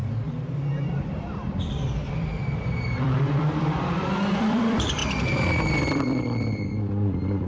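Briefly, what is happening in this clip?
Stage rally cars driven hard past the fence, engines revving high and dropping through gear changes, the pitch climbing and falling over and over as each car goes by.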